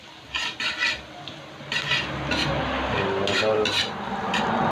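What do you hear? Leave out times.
Chopped garlic, onion and ginger sizzling in a metal wok while a metal spatula stirs them, clicking and scraping against the pan again and again.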